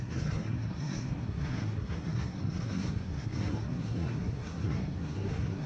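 A CSX freight train's boxcars and lumber-laden bulkhead flatcars rolling past with a steady rumble, the wheels clicking over rail joints about two to three times a second.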